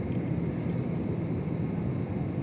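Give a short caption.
Steady jet airliner cabin noise from a seat beside the wing: the turbofan engine and rushing airflow.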